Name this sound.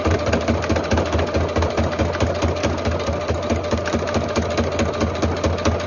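sewing machine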